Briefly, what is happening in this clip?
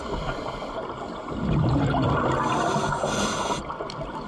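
Scuba diver breathing through a regulator underwater.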